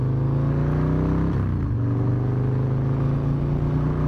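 Harley-Davidson Low Rider S's V-twin engine pulling under acceleration, its pitch rising. About one and a half seconds in it dips and breaks briefly as the bike shifts up a gear, then pulls again from a lower pitch.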